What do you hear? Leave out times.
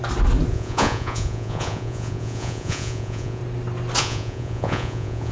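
Kitchen clatter: dishes, cutlery and drawers or cupboard doors being handled, a string of irregular knocks and clinks with a few brief hissy rushes, over a steady low hum.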